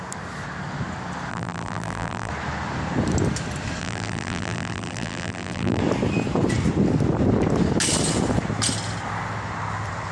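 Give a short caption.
Steady hum of traffic from a nearby highway, with light metallic clinks and rattles from a chain-link gate being handled.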